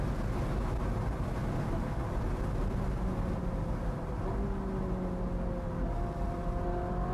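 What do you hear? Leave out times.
Ferrari 458 Spider's naturally aspirated V8 under way with the roof down, its pitch repeatedly rising under acceleration and dropping at each gear change. Wind and road noise run underneath.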